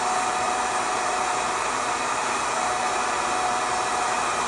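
Electric heat gun running steadily, its fan blowing hot air with a faint steady whine.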